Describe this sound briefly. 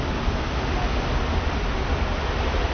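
Steady rushing of a fast, white-water mountain river over rocks.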